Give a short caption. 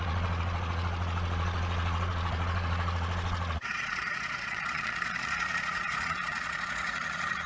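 Diesel engine of an International Harvester TD-18 crawler tractor running steadily under load as it pulls freight sleighs over snow.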